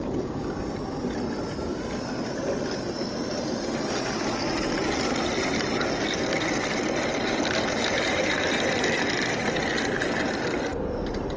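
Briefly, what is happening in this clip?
Small model locomotive's geared electric motor whirring, driving the axles through helical gears, with the wheels and wagons rattling and clicking along the track.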